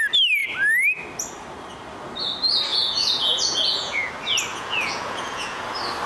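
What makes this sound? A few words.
saltator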